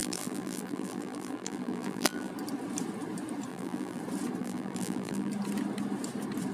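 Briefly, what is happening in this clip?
Car driving slowly, heard from inside the cabin: a steady engine and road hum.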